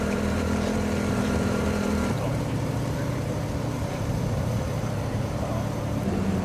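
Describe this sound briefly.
Nissan Skyline GT-R R32 Group A race car's twin-turbo straight-six engine running at steady revs, with no rise or fall in pitch.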